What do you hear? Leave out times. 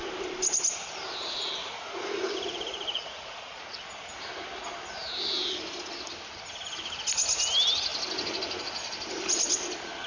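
Several songbirds singing, short high chirps, sweeping notes and buzzy trills.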